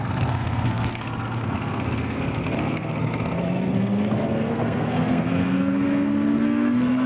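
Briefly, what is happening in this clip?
Racing car engines accelerating hard and shifting through the gears, their pitch climbing and dropping back at each shift, several cars heard at once.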